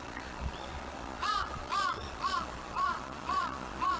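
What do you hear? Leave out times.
Birds calling outdoors: a few faint, short rising high chirps.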